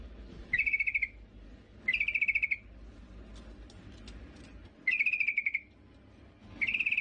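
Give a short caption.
Female yellow-vented bulbul calling.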